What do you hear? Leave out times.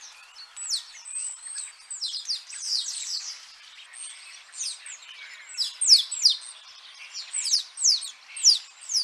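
Birds chirping and singing.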